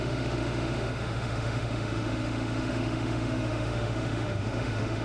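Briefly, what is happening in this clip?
Honda 400EX ATV's single-cylinder four-stroke engine running at steady revs, its note holding an even pitch throughout.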